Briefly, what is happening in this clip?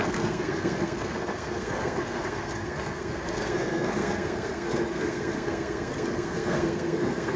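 Steady rush of wind with the rolling hum of a track bicycle at race speed, running on without a break.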